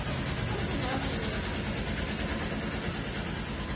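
A motor vehicle's engine running steadily, with faint voices in the background.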